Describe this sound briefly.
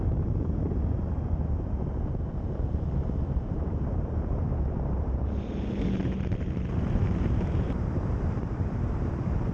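RC model DHC-2 Turbo Beaver's motor and propeller running in flight under heavy wind rush on the microphone.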